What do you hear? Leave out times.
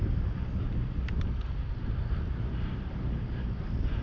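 Wind buffeting an action camera's microphone on a moving bicycle, a steady low rumble with a few faint brief clicks.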